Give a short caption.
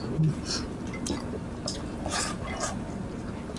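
Close-up chewing and lip smacks of two people eating rice and tocino with their bare hands, heard as scattered short smacks and clicks.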